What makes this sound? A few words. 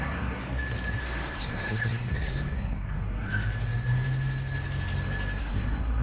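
altar bell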